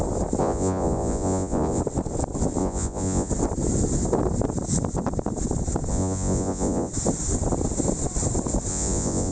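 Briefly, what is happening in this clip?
Strong storm wind buffeting the microphone: a loud, steady low rumble that flutters rapidly with the gusts.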